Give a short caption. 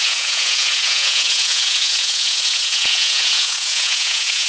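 Slabs of pork belly sizzling in hot oil in a frying pan.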